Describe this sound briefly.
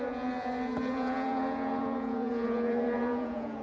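Several Moto2 race motorcycles, each with a Triumph 765 cc three-cylinder engine, running together through a corner. Their engine notes overlap, sliding down and back up in pitch as the throttle is shut and opened again.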